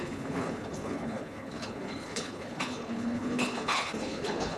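Irregular sharp clinks and knocks, about ten in five seconds, over a steady background din.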